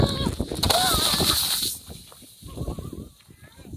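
Crunching and scraping on packed snow, loud for about two seconds and then falling away. A child's brief wordless cry comes about a second in.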